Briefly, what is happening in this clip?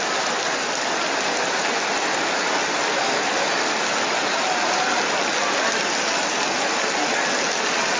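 Heavy rain falling on flooded pavement and pouring off the edge of a tent canopy: a steady, dense hiss of splashing water with no let-up.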